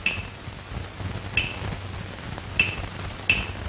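Four short, sharp clicks at uneven intervals over a faint steady low hum and hiss.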